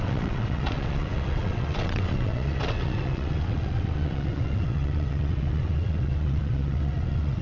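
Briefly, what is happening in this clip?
Harley-Davidson motorcycle running on the road, a steady low engine drone mixed with wind noise.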